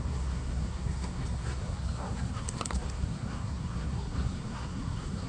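A few faint, short sounds from dogs at play over a steady low rumble, with a few sharp clicks about two and a half seconds in.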